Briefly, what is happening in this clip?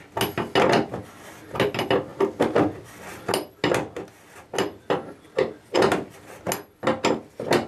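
Open-end wrench clicking and clinking against a bathtub faucet's valve stem nut and chrome trim as it is worked on the stem.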